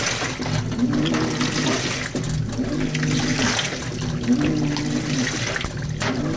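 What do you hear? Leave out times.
2012 LG top-load washer agitating a heavy-duty wash of towels and socks.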